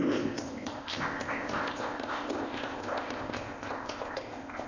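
Audience applauding, many hands clapping, gradually dying away toward the end.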